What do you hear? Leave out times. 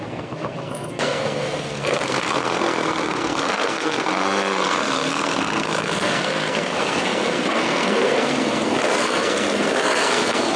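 Engines of historic racing cars, small single-seat formula cars and a vintage open sports car, revving and pulling away at close range.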